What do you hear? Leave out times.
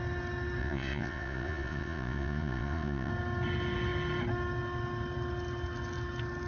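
OX CNC gantry's stepper motors driving the pen plotter as it draws hatch lines. A steady whine of several tones shifts with each move.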